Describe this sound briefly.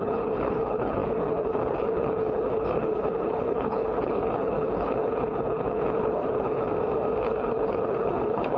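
Steady rush of wind and tyre noise from a bicycle rolling along an asphalt road, picked up by a bike-mounted camera, with a constant drone that holds the same level throughout.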